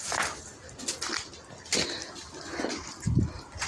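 Footsteps and rustling on garden soil as someone walks with the camera: one sharp click about half a second in, a few fainter ticks, and a short low thud just before the end.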